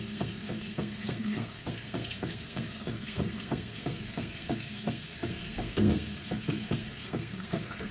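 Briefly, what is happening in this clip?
Bathroom tap running into a sink while water is splashed over the face and head in quick, repeated handfuls.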